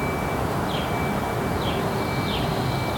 Laisvės al., Kaunas, Lithuania - Soundscape